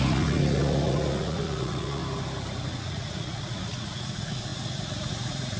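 A motor vehicle's engine running, loudest about the start, fading through the middle, then growing louder again near the end.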